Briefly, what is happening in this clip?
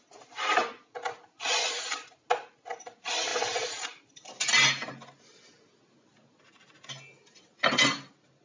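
Wooden boards being handled on a wooden workbench.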